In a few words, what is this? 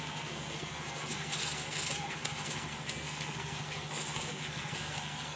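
engine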